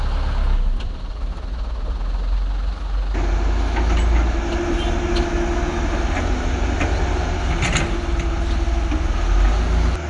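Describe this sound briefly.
Heavy diesel truck engine sound, a loud, steady low rumble whose character changes abruptly a few times.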